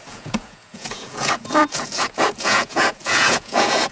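A saw cutting with quick, even back-and-forth strokes, about two to three a second, starting about a second in.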